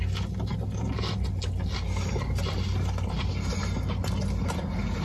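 Two people biting into and chewing cheeseburgers: faint, irregular wet chewing clicks over a steady low hum.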